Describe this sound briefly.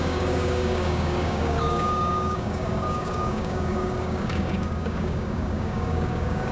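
Diesel engine of a Cat compact track loader running as the machine drives and turns.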